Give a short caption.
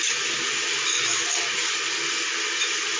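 A child eating noodles: slurping strands in and chewing, with a plastic fork scraping and clicking against a ceramic bowl.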